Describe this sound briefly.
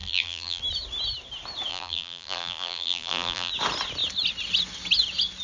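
A brood of baby chicks peeping continuously, many short high chirps overlapping.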